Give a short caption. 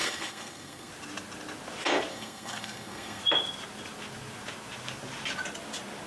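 Books, plant pots and other items being lifted off and set down on a shelf unit with glass shelves and a metal frame: scattered knocks and clinks with light handling and rustling between.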